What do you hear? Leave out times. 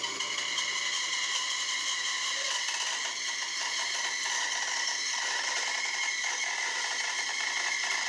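Older Delta bandsaw, blade cutting through a board on edge in a long resaw cut, loud and steady over its motor hum.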